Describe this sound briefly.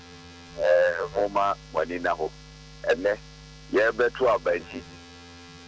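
Conversational speech, heard as a telephone-line voice, over a steady electrical mains hum, with short pauses between phrases.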